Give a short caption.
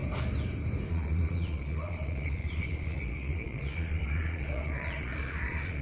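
Outdoor natural ambience: a steady high-pitched drone and a fainter steady lower tone throughout, with scattered short bird calls over a low rumble.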